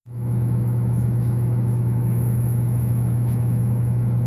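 A steady low mechanical hum with a light hiss behind it, unchanging.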